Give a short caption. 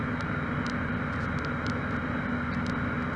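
Cabin drone of a Cessna 152's Lycoming O-235 four-cylinder engine and propeller in steady cruise, a constant low hum over a hiss of airflow.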